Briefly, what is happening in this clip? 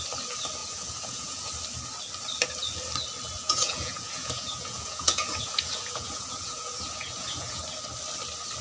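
Nimki dough pieces deep-frying in oil in a metal wok: a steady sizzle with small pops.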